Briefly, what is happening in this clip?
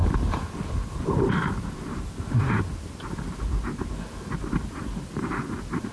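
Skis sliding and scraping over groomed snow on a downhill run, with irregular clicks and scrapes from the ski edges over a low, fluctuating rumble of wind on the microphone.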